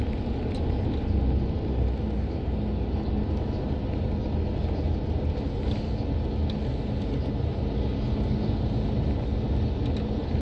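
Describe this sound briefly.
City bus heard from inside the cabin while driving: a steady low engine and road rumble.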